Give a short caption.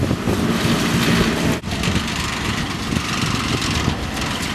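John Deere tractor engine running steadily under load as it drives a trailed Mengele forage harvester picking up grass and blowing it into a silage trailer.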